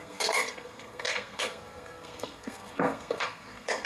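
A string of short, sharp clinks and knocks from tableware and aluminium soda cans being handled at a meal table, spaced irregularly with a cluster about two and a half to three and a half seconds in.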